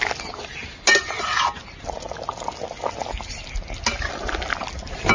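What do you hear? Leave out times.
A spatula stirring thick chicken and potato curry in a metal kadai: wet sloshing and scraping of the gravy.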